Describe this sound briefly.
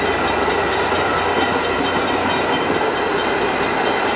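VIA Rail Renaissance passenger cars rolling steadily past, a continuous rumble of wheels on rail.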